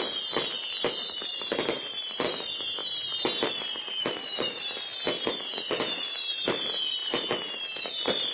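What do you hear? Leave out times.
Fireworks display: a steady run of bangs and crackling pops.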